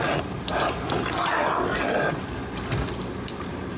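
A spatula stirring wet rice in tomato sauce in a pot: a few wet sloshing strokes in the first two seconds or so, then quieter.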